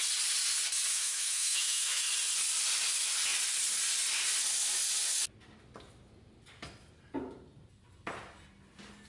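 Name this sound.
air blow gun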